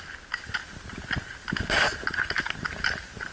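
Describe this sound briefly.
A horse's hooves clip-clopping at a walk on a paved lane, a steady series of sharp clicks.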